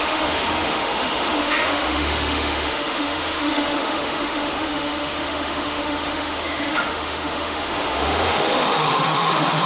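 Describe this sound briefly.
A car's front wheels spin on the rollers of a speedometer tester during a speed test, with the engine running.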